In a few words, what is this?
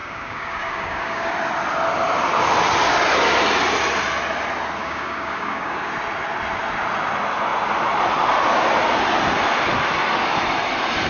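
airplane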